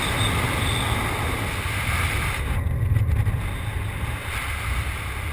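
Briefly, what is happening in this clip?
Freefall wind rushing over a skydiver's helmet camera microphone.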